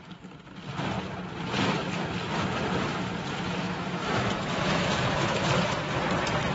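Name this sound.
rain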